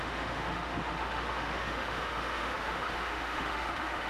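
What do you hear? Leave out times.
John Deere 410G backhoe's diesel engine idling steadily.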